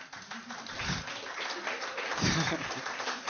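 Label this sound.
applause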